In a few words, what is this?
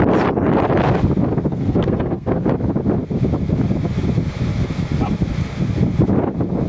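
wind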